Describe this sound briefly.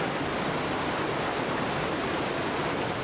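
Flowing stream: a steady, even rush of water that holds the same level throughout.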